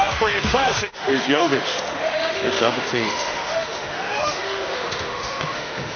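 Basketball dribbling on a hardwood arena court, heard through the game broadcast, under arena crowd noise and faint commentary. The sound cuts out for an instant just over half a second in, at an edit between highlight clips.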